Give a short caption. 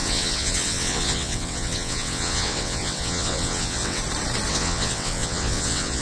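Old Piko GDR-made model of a class 55 steam locomotive, now well run in, running slowly along model railway track: its small electric motor and its wheels on the rails make a steady hiss-like noise.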